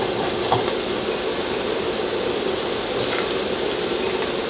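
Food frying in olive oil in a pan, with a steady sizzle and a few light ticks.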